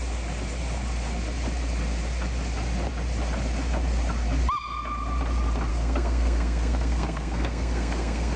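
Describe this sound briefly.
Small narrow-gauge steam locomotive hauling a train of coaches past at low speed.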